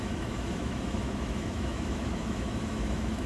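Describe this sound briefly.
Steady mechanical hum of the York air-cooled chiller's two motorized valves being driven through calibration, with a steady low tone; the noise lasts until the valves bottom out.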